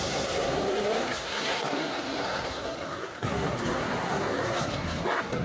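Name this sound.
skateboard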